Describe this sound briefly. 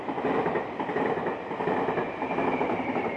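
Taiwan Railways E1000 push-pull Tze-Chiang express passing at speed, its wheels clattering rhythmically over the rail joints car after car.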